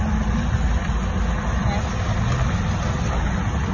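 A motor vehicle engine idling: a steady low rumble with no change in pitch.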